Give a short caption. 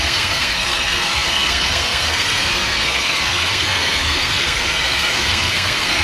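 Band sawmill running: a steady rushing noise from the motor and moving blade with a low, uneven rumble underneath, unchanged throughout.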